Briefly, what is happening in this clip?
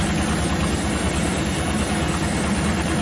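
Sawmill saw and its engine running loudly and steadily while sawing a teak log.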